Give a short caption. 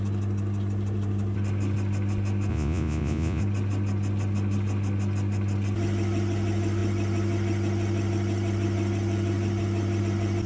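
Metal lathe running at a steady speed, its chuck spinning: an even motor hum that holds one pitch throughout.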